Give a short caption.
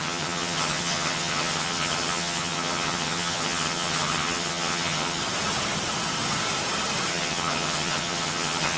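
Paper bag tube forming machine running at a steady pace: a continuous even mechanical noise with a thin steady whine through it.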